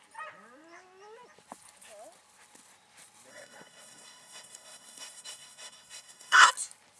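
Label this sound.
dog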